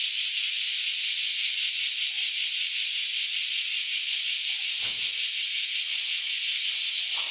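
Steady high-pitched hiss with nothing beneath it, and a faint soft knock about four and a half seconds in.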